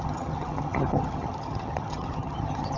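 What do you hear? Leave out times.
Handling noises in a kayak while a small smallmouth bass is unhooked.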